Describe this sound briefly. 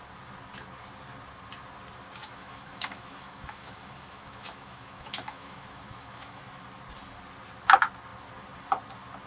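Irregular small clicks, taps and thread rustles from hand-stitching a leather leash with waxed thread: the thread pulled through the leather and the metal snap hook knocked as it is handled.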